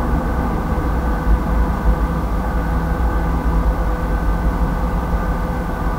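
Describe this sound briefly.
Steady low hum inside a stopped car, with a few faint steady tones over it and no distinct events.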